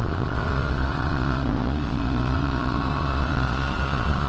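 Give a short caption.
Yamaha R15 V3's 155 cc liquid-cooled single-cylinder four-stroke engine heard from the rider's seat, accelerating in third gear, its pitch climbing steadily with road speed.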